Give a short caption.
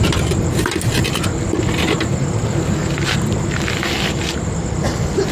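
Steady high-pitched trill of night insects, like crickets, with a few sharp clicks and knocks of hand handling over it.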